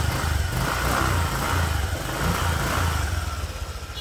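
Honda Vario scooter's single-cylinder engine running close by with an uneven low rumble.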